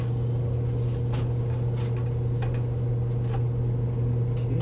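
A steady low hum, with faint scattered ticks and scrapes from a tape measure being handled along a wooden board.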